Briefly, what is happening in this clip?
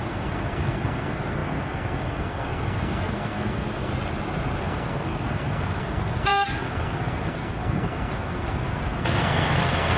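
Heavy truck engine running steadily, with short horn toots.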